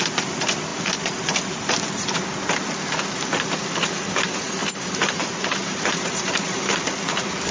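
A car creeping over an ice- and snow-covered road, heard from inside the cabin: a steady low engine hum with a stream of irregular crackling clicks, about a few a second, and one louder click about halfway through.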